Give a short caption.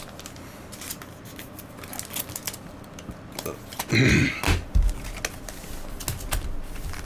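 A Bowman's Best baseball card pack's wrapper being handled, crinkling.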